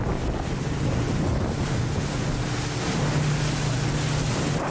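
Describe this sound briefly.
Motorboat running at speed: a steady engine hum under the rush of spray and wake along the hull, with heavy wind buffeting the microphone.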